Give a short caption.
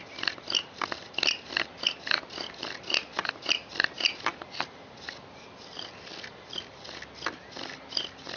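Bow drill being worked.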